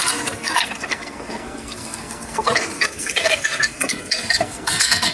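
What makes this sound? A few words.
impact driver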